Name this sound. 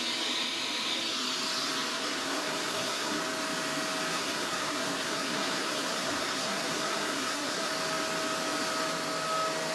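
vacuum cleaner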